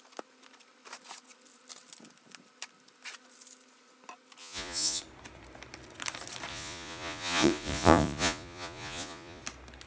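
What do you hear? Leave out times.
Plastic food pouches crinkling and rustling in bursts as they are handled in a styrofoam box.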